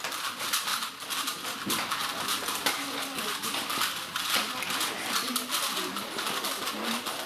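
Many Rubik's Cubes being turned at speed at once: a dense, continuous clatter of plastic cube layers clicking and rattling, with cubes now and then set down on the table.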